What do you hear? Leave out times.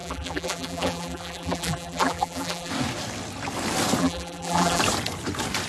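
Water splashing and sloshing, with irregular knocks against the boat, as a net holding a large fish is hauled over the side.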